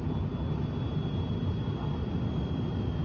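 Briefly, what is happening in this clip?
Steady cabin noise of a Cessna Citation XLS business jet in flight, heard inside the cabin: a dense, even low rumble from its twin rear-mounted Pratt & Whitney PW545A turbofans and airflow, with a thin high whine held over it.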